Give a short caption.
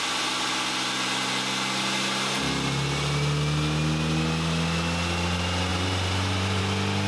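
Ford Focus engine running hard on a chassis dyno, its note rising and dropping back several times as it goes up through the gears.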